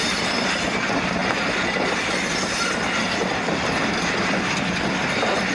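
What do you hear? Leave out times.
Pakistan Railways passenger coaches rolling past close by, with steady wheel-and-rail noise.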